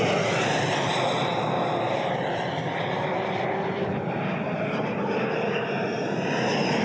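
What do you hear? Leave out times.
JETFAN-120 PRO electric ducted fan with a HET Typhoon motor, driving a large RC jet model at full power.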